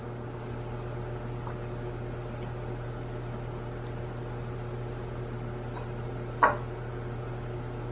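Steady low background hum, with one short tap about six and a half seconds in.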